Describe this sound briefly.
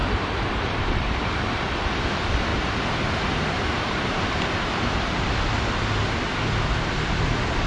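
Steady wind on the microphone over the continuous wash of sea surf on a rocky shore.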